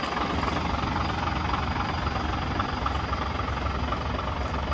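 Nissan UD GE13-TB turbo-diesel straight-six idling steadily with a low rumble.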